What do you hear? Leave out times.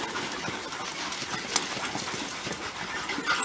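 African wild dogs feeding on an impala carcass: faint panting with scattered short clicks of tearing and crunching.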